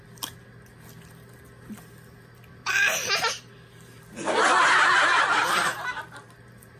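A small child laughing in two bursts, a short one about two and a half seconds in and a longer, louder one about four and a half seconds in. A couple of light clicks come near the start.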